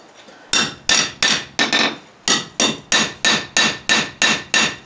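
Hand hammer striking a 1084 steel knife blank on an anvil, about fourteen ringing blows at roughly three a second with a short pause about two seconds in. The steel is at a very low red heat.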